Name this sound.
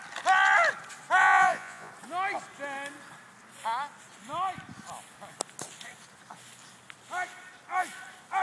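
shouting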